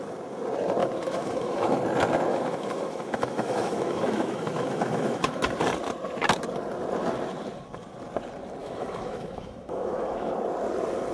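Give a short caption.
Skateboard wheels rolling over rough asphalt with a steady noise. Several sharp clacks of the board hitting the pavement break through it.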